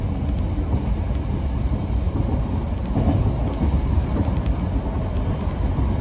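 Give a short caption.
Sanyo Electric Railway electric train running on the line, heard from inside the front of the car: a steady low rumble of wheels on rails, with occasional sharp clacks from rail joints and points.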